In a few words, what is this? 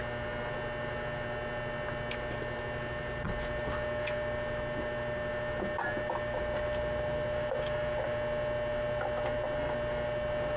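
eating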